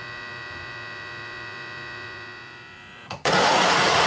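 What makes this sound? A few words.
toy train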